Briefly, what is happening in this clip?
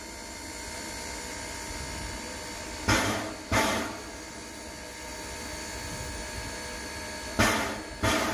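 A 4-4-0 steam locomotive standing under steam.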